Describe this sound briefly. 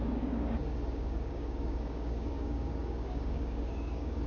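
Class 144 Pacer diesel railbus's underfloor diesel engine idling at a standstill, a steady low hum heard inside the carriage that shifts in tone a few times.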